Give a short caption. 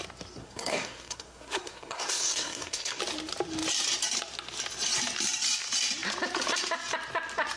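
Vacuum-sealed plastic meat packaging being cut with kitchen scissors and crinkled, with sharp clicks and clinks of metal against a stainless steel pressure-cooker pot and wire trivet as the meat and juices are tipped in.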